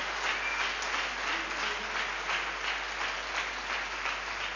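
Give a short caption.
Audience applauding, a dense patter of many hands.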